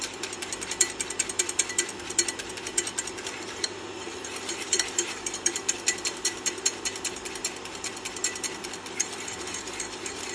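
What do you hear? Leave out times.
Coil whisk beating a thin mixture in a saucepan, its wire clicking and rattling rapidly and unevenly against the pan, over a steady low hum.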